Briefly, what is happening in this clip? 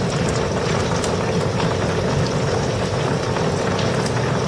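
Heavy thunderstorm rain falling steadily, a dense even hiss dotted with scattered ticks of drops.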